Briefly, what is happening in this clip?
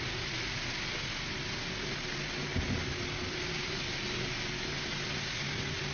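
Rotary floor buffer running steadily with an abrasive pad, scrubbing hard built-up wax off a hardwood floor: an even motor hum with the pad's scrubbing noise.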